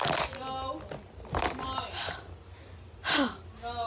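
A plastic container clattering as it is flipped over, with a sharp knock about one and a half seconds in as things fall out. A child's short wordless voice sounds and a gasp come between.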